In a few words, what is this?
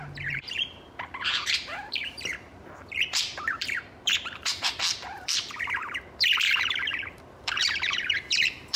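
budgie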